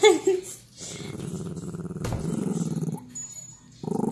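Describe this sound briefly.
Small white curly-coated dog growling: a low, rattling warning growl in two long stretches.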